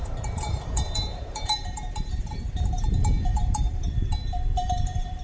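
A livestock bell worn by a grazing sheep clinking irregularly, two or three ringing strikes a second, over a low rumble.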